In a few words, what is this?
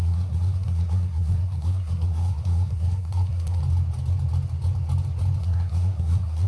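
car engine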